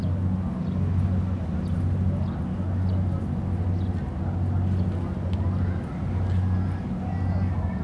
Birds singing, Tourists, Distance passenger whistle sound, Next to the temple
Zoom H2n MS+XY
Pingtung County, Taiwan